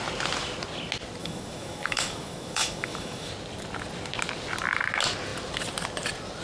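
Scissors snipping hair: a handful of faint, sharp snips at irregular intervals, with a brief rustle of hair and handling about four and a half seconds in.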